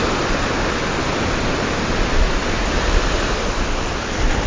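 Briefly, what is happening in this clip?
Small surf waves breaking and washing up the beach, a steady rush.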